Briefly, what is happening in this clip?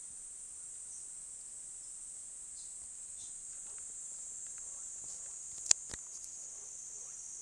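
Steady high-pitched insect chirring throughout.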